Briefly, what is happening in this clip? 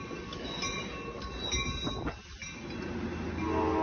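Passenger train cars rumbling past on the rails.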